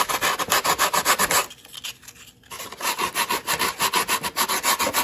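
Sandpaper rubbed by hand over the foam of a model jet's fuselage in quick back-and-forth strokes, several a second, taking down the high spots so a fuel tank will fit. The strokes pause for about a second near the middle, then carry on.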